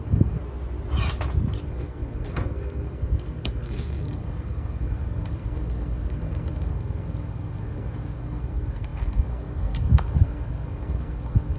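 Small metallic clicks and clinks of a hand driver and bolts against the end cover of a Nikko 24 V starter motor as its through-bolts are driven in, over a steady low hum. The sharpest click comes about three and a half seconds in, and a run of clicks comes near the end.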